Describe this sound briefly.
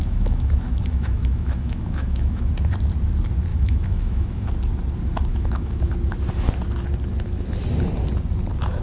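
Jack Russell Terrier gnawing a bone, its teeth making irregular crunching clicks on the bone.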